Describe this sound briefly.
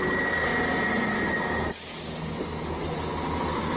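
Class 159 diesel multiple unit running into the station: the Cummins diesel engines and wheels on the rails grow steadily louder as it approaches.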